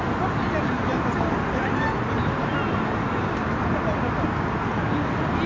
Han river, Banpo Hangang Park, People talking, Riding Bicycle
반포한강공원, 사람들, 자전거